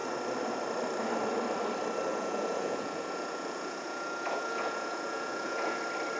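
Toden Arakawa Line 8800-series tram standing at a stop, its onboard equipment running with a steady mechanical whir and a steady high whine. A couple of short clicks come about four and a half seconds in.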